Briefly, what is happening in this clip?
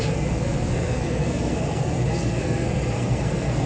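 Steady hum of a stationary Kintetsu electric train idling at the platform, its air conditioning and onboard equipment running, with a low rumble and a few faint ticks.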